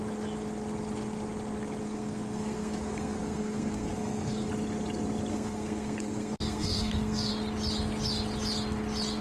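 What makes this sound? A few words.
hum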